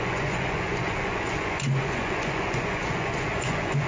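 Hair-dye tint brush clicking and scraping against the side of a bowl as the dye is stirred: a few light clicks over a faint steady hiss, one about two seconds in and several close together near the end.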